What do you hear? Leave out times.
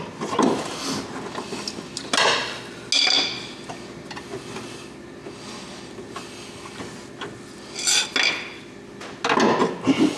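Irregular metallic clinks, clanks and scrapes of parts and tools as a bolt is worked into a toe adjuster arm on a car's rear suspension, some single and some in quick clusters.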